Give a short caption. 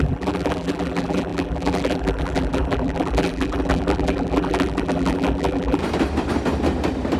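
A loud, dense clattering noise made of many rapid knocks, like a train running on rails.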